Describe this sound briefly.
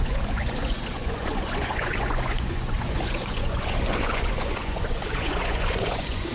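River current rushing steadily close to the water, with scattered small splashes and a low rumble.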